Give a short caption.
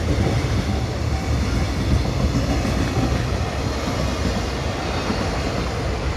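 Container wagons of a freight train rolling past at close range.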